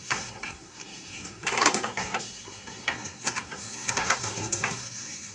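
Irregular knocks, scrapes and clunks of a portable concrete mixer's steel drum and frame being shifted by hand at the edge of a pickup truck bed, with a louder scraping burst about two seconds in.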